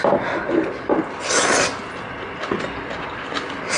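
Eating ramen: three short slurps of noodles and broth, with two light clicks of utensils against the bowl about half a second and a second in.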